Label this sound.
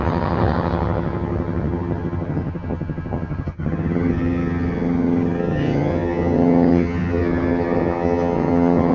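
motorcycle engine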